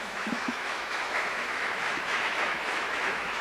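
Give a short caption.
Audience applauding quietly.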